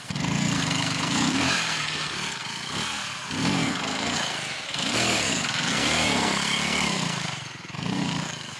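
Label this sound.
motorcycle engine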